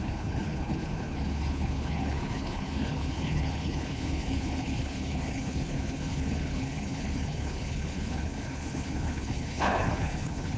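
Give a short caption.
Isuzu FTR refuse compactor truck's 205 HP diesel engine running steadily.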